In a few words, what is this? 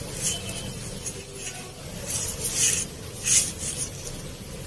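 crochet hook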